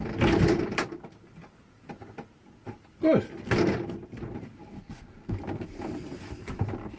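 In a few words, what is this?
wall panel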